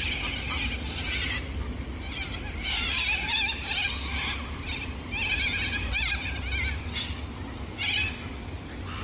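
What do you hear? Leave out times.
Flock of birds calling.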